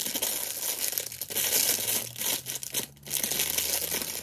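Clear plastic wrapping crinkling and rustling as it is handled and pulled off a small costume piece, in uneven bursts with brief pauses.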